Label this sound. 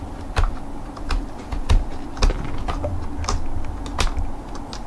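cat scratching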